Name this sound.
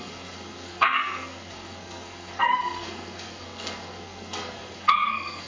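dog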